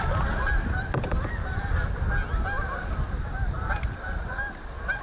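A flock of Canada geese honking in flight, many calls overlapping continuously, over a steady low rumble.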